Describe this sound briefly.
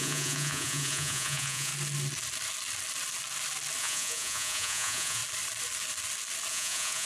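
Ground-beef burger patties sizzling steadily in a hot frying pan.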